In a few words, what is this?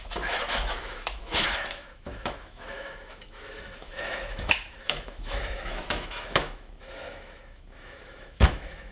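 scraping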